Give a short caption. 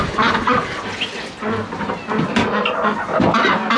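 A mixed barn flock of chickens, ducks and turkeys calling close by, with many sharp taps and knocks near the microphone.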